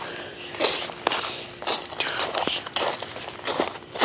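Footsteps on fallen leaves and icy, sleet-covered ground, at about two steps a second.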